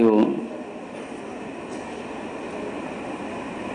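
A man's voice, in a sermon, stops about half a second in, followed by a steady, even background noise with no clear pitch or rhythm.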